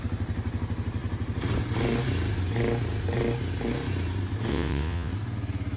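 Honda 300 ATV engine, just started, idling with a steady beat, then blipped on the throttle several times between about one and a half and four and a half seconds in before settling back to idle.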